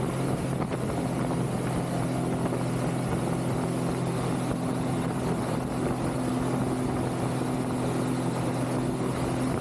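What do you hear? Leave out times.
Sea-Doo jet ski running steadily at speed, a constant engine hum under the rush of spray and wind buffeting the microphone.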